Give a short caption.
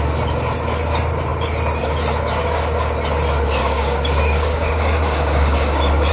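Komatsu crawler bulldozer's diesel engine running steadily, with squeaks and clanks from its steel tracks as it creeps forward.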